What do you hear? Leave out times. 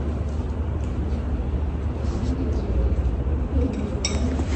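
Steady low rumble of background room noise.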